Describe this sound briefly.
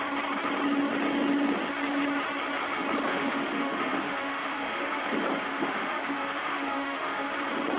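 Steady hiss of an open space-to-ground radio channel.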